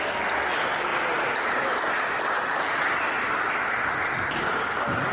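Spectators applauding steadily after a point in a table tennis match.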